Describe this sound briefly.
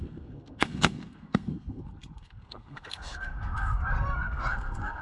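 A flock of geese honking, with many sharp cracks throughout, among them shotgun shots.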